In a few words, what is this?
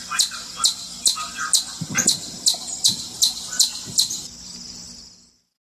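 chipmunk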